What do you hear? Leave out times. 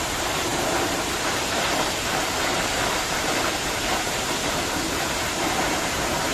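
A tall waterfall pouring down a cliff into its plunge pool: a steady, dense rush of falling water.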